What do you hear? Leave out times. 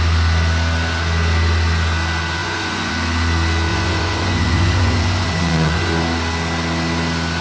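Electric orbital sander running steadily while damp-sanding clear coat to flatten orange peel.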